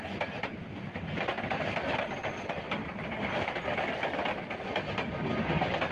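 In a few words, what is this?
train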